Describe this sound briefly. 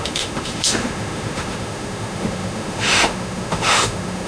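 Shrink-wrapped cardboard trading-card boxes being slid and set down on a stack: a few light clicks.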